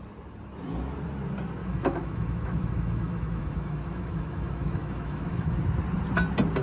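Crane's diesel engine running, picking up abruptly about half a second in to a steady low rumble, with a few sharp metal clanks, one about two seconds in and a cluster near the end.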